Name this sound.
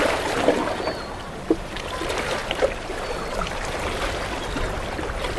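ocean waves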